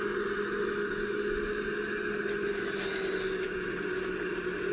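Electric motors and gearboxes of a 3D-printed RC excavator whining steadily as the upper structure swings round, the pitch sagging slightly near the end, with a few faint ticks in the middle.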